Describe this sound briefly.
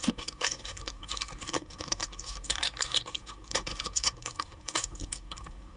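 Clear plastic wrapping crinkling and rustling as photocards are pulled out and handled, in several louder bursts, with light clicks and taps of cards being set down on a table.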